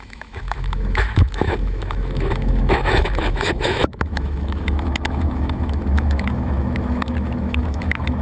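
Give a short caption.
Evinrude outboard motor on a trailer boat running at speed: a loud steady drone mixed with wind and water rush and scattered small knocks.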